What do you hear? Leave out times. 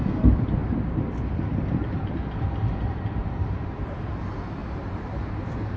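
Distant fireworks.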